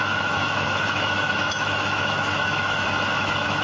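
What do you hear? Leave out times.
Pillar drill press running, its bit drilling through a steel strip: a steady motor-and-gear whine over a low hum.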